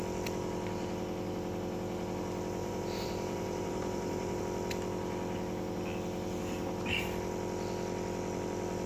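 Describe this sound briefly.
A steady, even mechanical hum.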